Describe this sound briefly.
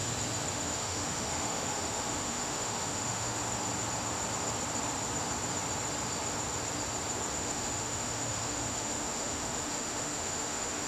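Garden crickets chirping: a steady, unbroken high-pitched trill.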